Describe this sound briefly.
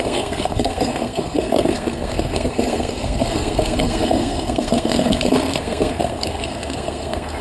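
Mountain bike riding over loose rock and dirt: tyres crunching and rolling.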